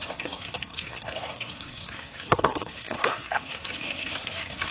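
Steady crackling of food frying in oil, with a short pitched sound about a second in and two sharp knocks, the loudest events, around the middle.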